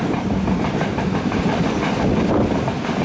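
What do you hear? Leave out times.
Moving train hauled by locomotive M5c 782, its wheels clattering over the rail joints with a continuous rumble.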